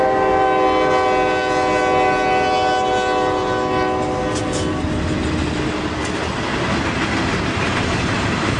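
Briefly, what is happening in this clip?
Norfolk Southern freight locomotives' multi-chime air horn sounding two long blasts.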